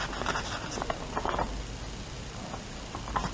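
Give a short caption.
Pages of old paper booklets being turned and handled.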